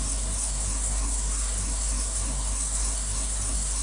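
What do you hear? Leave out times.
Steady low electrical mains hum with a constant high hiss, unchanging throughout.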